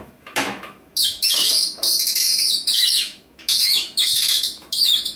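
A small brown finch calling at close range: a quick series of about seven loud, high chirps, each well under a second, beginning about half a second in.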